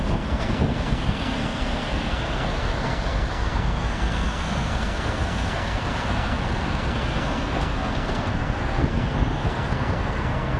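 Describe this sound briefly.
Tatra T5C5 trams running along street track with heavy low rumble and wheel noise, and a faint motor whine that drifts in pitch. Road traffic runs underneath.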